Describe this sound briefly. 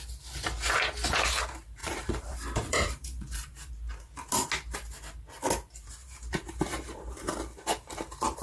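Sheets of A4 paper being handled and flapped on a wooden tabletop, rustling, with a few sharp clicks scattered through.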